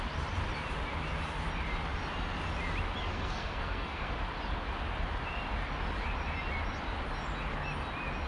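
Steady outdoor rumble and hiss, heaviest in the low end, with several short high bird chirps scattered through it.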